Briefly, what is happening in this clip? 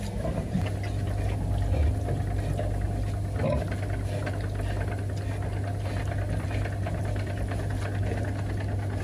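A pen of young piglets giving a handful of short calls over a steady low mechanical hum.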